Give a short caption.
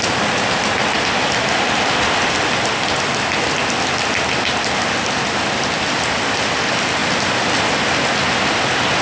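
Heavy rain falling steadily, splashing on paving and tiled roofs.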